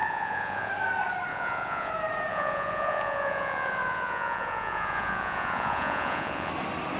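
Police vehicle siren sounding one long wail that winds down slowly in pitch over about six seconds.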